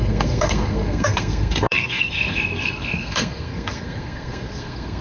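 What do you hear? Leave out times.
Small raw fish being mixed by hand in a stainless steel bowl.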